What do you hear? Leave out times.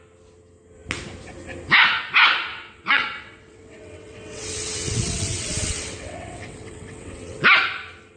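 A dog barking angrily in quick runs of three or four barks, several runs in all.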